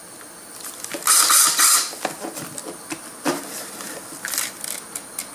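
Cordless drill driving a screw into a motorcycle seat pan in three short spurts about half a second in, followed by light clicks and knocks.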